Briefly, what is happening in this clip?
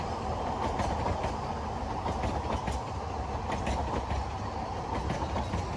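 Ffestiniog Railway's narrow-gauge double Fairlie steam locomotive Merddin Emrys running past with a passenger train.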